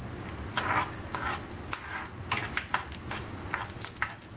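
A spatula stirring and scraping peanuts and cashews frying in oil in a ceramic-coated frying pan: quick repeated strokes, a couple or so a second, over a light sizzle as the nuts roast.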